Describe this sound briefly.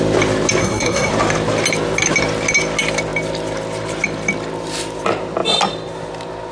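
Steel bearing races and rollers clinking against each other and the tub as they are washed by hand in a plastic tub of liquid, in a string of separate small metallic clinks with some light splashing.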